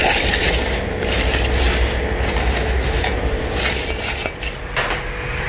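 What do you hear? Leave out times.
Handling noise: rustling and scattered small clicks as arrowhead vine cuttings are moved about by hand in glass bowls of water, over a low rumble and a faint steady hum.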